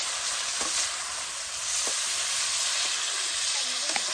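Chicken frying in a pan, a steady sizzle with a few light clicks.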